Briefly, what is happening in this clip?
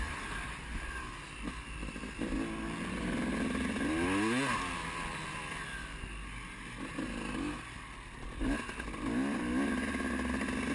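KTM enduro motorcycle engine heard from on board, its pitch rising and falling over and over as the rider revs and shifts along a dirt track.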